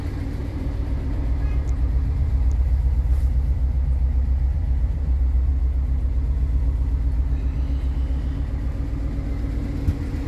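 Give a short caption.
Volkswagen bus engine idling steadily, a low pulsing rumble.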